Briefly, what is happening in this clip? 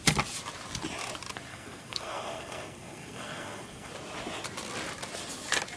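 Rustling and handling noises with a few sharp knocks.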